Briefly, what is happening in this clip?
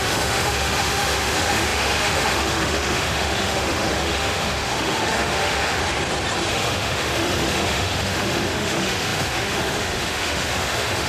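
Freight train cars rolling past close by, tank cars giving way to double-stack container cars.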